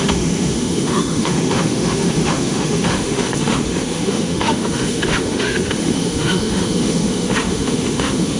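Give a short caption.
Small tin can being opened with a multitool's can-opener blade, prying its way around the rim in a long run of small irregular metal clicks, over a steady low hiss.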